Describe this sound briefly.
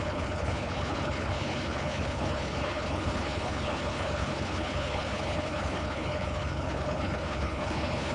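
Engine-driven tree-service machinery, a wood chipper and truck engine, running steadily at constant speed: a continuous drone with a steady whine over it.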